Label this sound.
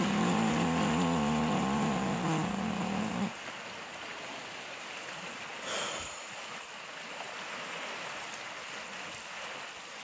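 tone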